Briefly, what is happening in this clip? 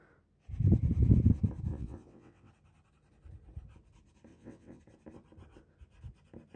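Yellow coloured pencil shading on paper.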